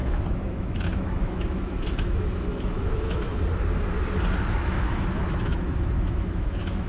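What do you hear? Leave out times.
A bicycle in motion: a steady low rumble of wind and road on the microphone, with frequent sharp clicks and rattles from the bike jolting over an uneven street.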